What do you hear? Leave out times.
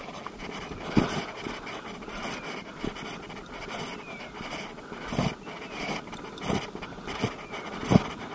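Footsteps crunching and brushing through dry fallen leaves and undergrowth.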